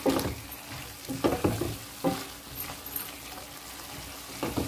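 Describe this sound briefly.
Silicone spatula stirring chicken and spice masala in a non-stick kadai over a sizzle.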